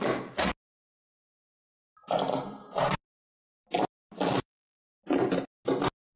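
Small magnetic balls clicking and clacking as rings of them are snapped together and pressed down on a table, in about eight short bursts of sharp clicks with silence between.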